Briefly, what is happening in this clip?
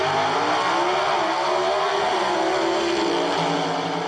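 Two gasser drag cars' engines idling loudly at the starting line.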